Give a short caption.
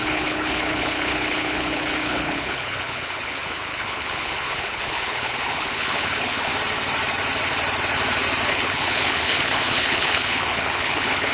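Engine of a homemade bandsaw sawmill running steadily as it mills sally wattle.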